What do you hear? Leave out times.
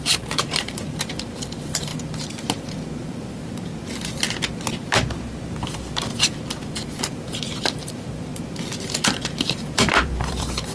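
Football trading cards being handled by hand: faint scattered clicks and snaps as cards are flicked through and set down, with about five louder snaps spread through.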